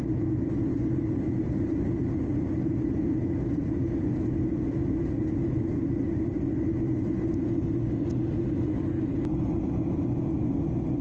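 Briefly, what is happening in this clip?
Jet airliner cabin noise heard from a window seat: a loud, steady drone of the engines and rushing air.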